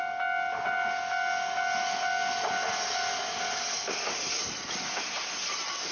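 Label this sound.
train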